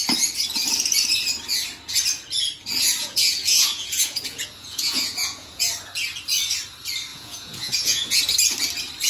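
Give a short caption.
Many caged Fischer's lovebirds chattering and squawking together in a dense, continuous high-pitched chatter.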